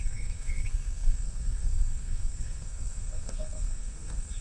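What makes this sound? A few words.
scope turret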